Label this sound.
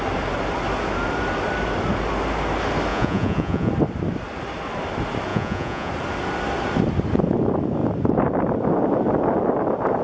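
wind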